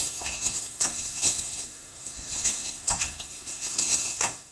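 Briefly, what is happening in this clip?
Wire whisk stirring and scraping in a stainless steel saucepan with many quick clinks against the metal, over the steady sizzle of tomato and pepper paste frying in a butter, oil and flour base.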